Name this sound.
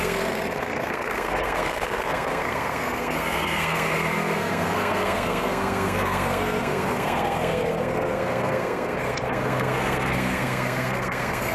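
wind noise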